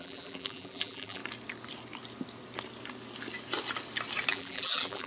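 Metal cutlery clinking and scraping against a plate, with scattered light clicks, a brief clatter about four and a half seconds in, and one sharp louder knock near the end.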